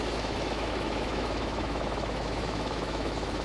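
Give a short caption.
Bell 427 twin-turbine helicopter running close by, with steady rotor and turbine noise.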